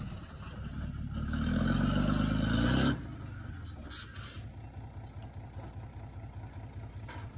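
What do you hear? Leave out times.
Diesel engine of heavy earthmoving equipment running and changing revs under load.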